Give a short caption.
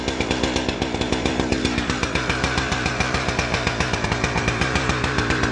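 Husqvarna 359 two-stroke chainsaw engine idling steadily just after a cold start, still cold and warming up.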